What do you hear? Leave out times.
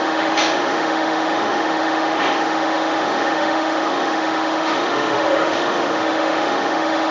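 Shop air compressor running steadily with a continuous mechanical hum. A few sharp clicks of handwork sound over it.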